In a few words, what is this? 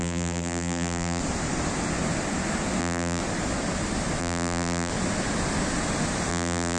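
waterfall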